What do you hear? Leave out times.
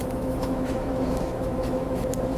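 Steady machinery hum holding a few constant tones over a low rumble, with a few faint clicks from hands handling the motor and its cables.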